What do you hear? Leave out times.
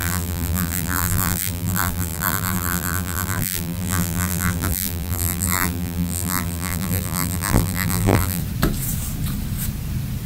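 A fountain pen's nib scratching across notebook paper as it writes, in faint short strokes that come in quick runs.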